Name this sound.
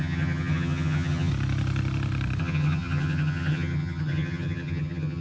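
motorcycle engine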